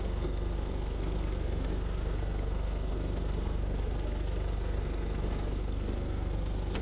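An off-road 4x4's engine running steadily at low speed, heard from inside the cabin, with a few short rattles about six and a half seconds in.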